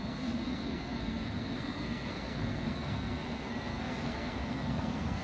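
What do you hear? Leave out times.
London Underground S7 Stock train running through the station.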